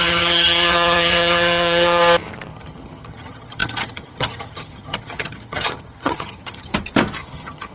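A loud steady whir, a hum over hiss, runs for about two seconds and cuts off abruptly. Then come scattered sharp clicks and knocks of a plastic dash bezel being pressed into a Chevy truck's dashboard.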